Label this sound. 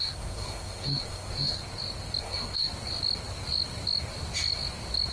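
cricket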